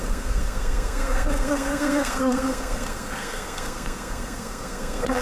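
Honey bees buzzing steadily over an open hive, with a single sharp click near the end.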